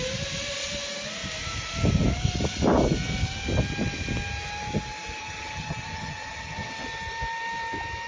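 Zipline trolley pulleys running along the steel cable: a steady whine that rises slowly in pitch as the rider picks up speed. Low rumbles come about one and a half to three and a half seconds in.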